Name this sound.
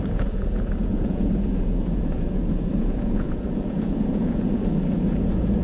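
vehicle interior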